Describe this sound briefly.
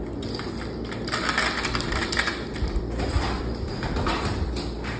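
Light plastic clicks, taps and scratchy rustling from a kitten batting and pawing a plastic cage toy.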